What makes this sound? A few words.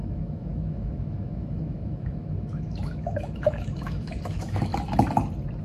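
pouring liquid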